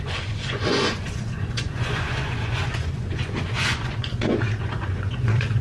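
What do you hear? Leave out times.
Close-miked eating sounds: a man chewing a mouthful of burger, with several short, loud breaths through the nose and mouth.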